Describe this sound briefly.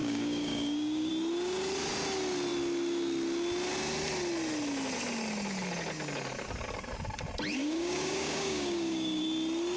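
Stiga Snow Flake 1800 W electric snow thrower running as it clears snow: its motor whine sags in pitch and recovers several times as the auger bites into the snow.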